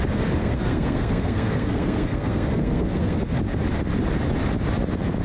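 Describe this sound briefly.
Steady road and wind noise of a car driving at highway speed, with wind rumbling on the microphone.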